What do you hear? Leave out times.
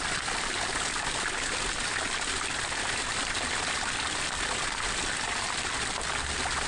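Steady gush of pumped well water spraying out of a PVC pipe outlet and splashing onto leafy plants.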